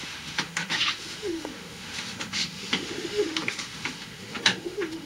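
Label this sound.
pigeon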